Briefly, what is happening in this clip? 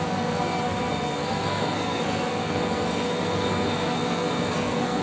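Air-cooled chiller running: a steady rush of fan air and machine hum, with several steady whining tones over it.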